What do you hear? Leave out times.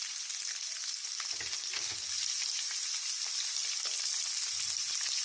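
Sliced red onions and browned garlic sizzling steadily in hot oil in a nonstick pot as they are sautéed, stirred with a wooden spatula, with a few soft low knocks.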